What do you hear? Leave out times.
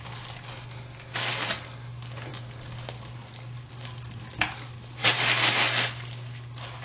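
A metal scraper scraping old wax-ring wax off a plastic toilet flange, cleaning it for a new wax ring. The strokes are repeated.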